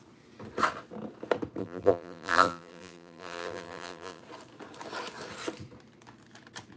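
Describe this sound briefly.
Plastic shrink wrap being torn and crinkled off a cardboard trading-card hobby box, with irregular sharp crackles and handling knocks.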